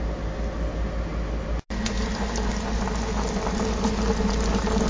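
Wood fire burning inside a wood-fired gasifier boiler: a steady low rumble, then fine crackling and popping after a brief break about two seconds in.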